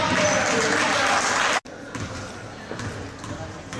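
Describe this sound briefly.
Basketball bouncing on a hardwood gym floor amid shouting voices in a large echoing hall.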